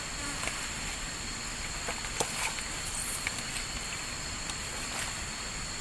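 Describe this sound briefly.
Steady high drone of forest insects, with scattered short sharp knocks and taps as a large knife blade chips and prises at the husk and shell of a young coconut to cut it open.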